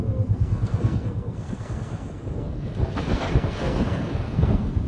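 Wind buffeting the microphone over choppy sea water, with waves washing and splashing; the wash swells about three seconds in.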